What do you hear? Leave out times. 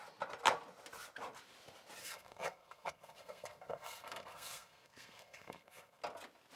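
Metal window trim being handled and fitted against steel siding: rubbing and scraping.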